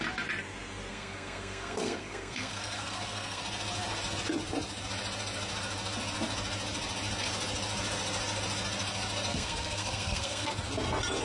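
Scattered metal clanks and knocks as a sand-casting mould is opened and the freshly cast pan is handled with iron tools, with a cluster of knocks near the end. A steady mechanical hum runs underneath, slowly growing louder.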